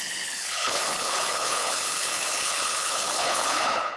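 Makita cordless impact driver driving a screw into softwood: the motor whirs steadily for about the first second, then the sound turns louder and rougher as the driver bears down against the screw's resistance, stopping near the end.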